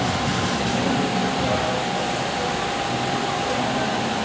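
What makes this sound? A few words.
room noise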